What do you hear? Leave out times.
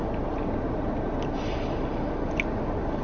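Steady low rumble of a car idling, heard inside its cabin, with a few faint clicks of chewing.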